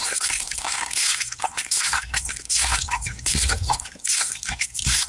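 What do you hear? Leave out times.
Hands scooping wet mud and water out of a flooded hole: dense splashing and squelching in quick runs.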